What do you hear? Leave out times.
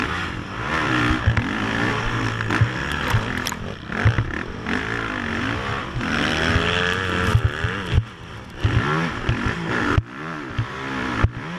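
Engine of an off-road racing vehicle run hard across a rutted sand track, its pitch rising and falling again and again with throttle and gear changes. Under it is a steady rush of wind and rattling over the bumps.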